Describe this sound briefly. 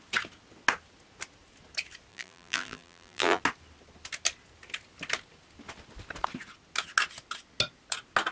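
Cake-mix bag crinkling and tearing open and the dry mix poured into a ceramic mixing bowl.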